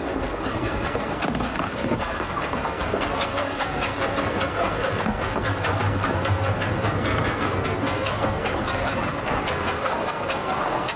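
Steam hissing from a small 15-inch gauge steam locomotive standing beside the line, heard from a passing passenger coach, with the coach wheels clicking over the rail joints.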